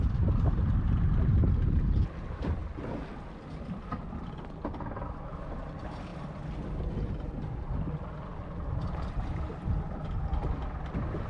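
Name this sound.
wind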